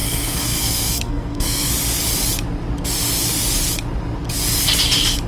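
Airbrush spraying paint in on-off bursts: four hisses of about a second each with short gaps between, then quicker short bursts near the end, over a steady low hum.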